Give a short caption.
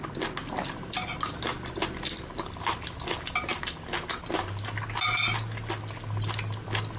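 Close-miked chewing of crunchy, gelatinous jellyfish strips: many small wet crunches and mouth clicks, with a few louder slurps as strands are drawn in, and occasional chopstick taps on the plate.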